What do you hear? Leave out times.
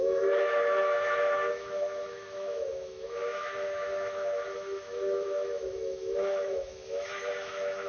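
Whistle of Dixiana, a Shay geared steam locomotive, blowing one long chime-like blast of several tones together.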